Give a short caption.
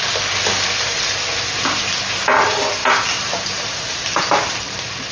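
Chicken pieces dropped into a hot wok, sizzling steadily as they start to fry. A wooden spoon now and then scrapes and knocks against the wok as the chicken is stirred.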